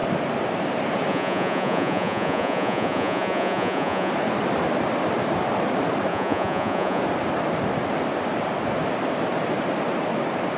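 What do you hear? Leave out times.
Steady rush of Pacific Ocean surf breaking on a rocky shore, with some wind on the microphone.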